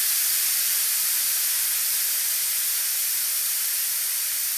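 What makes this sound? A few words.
compressed air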